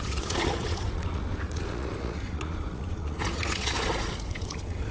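Hooked trout splashing at the water's surface as it is pulled toward the bank, in two bouts: one right at the start and another around three and a half seconds in.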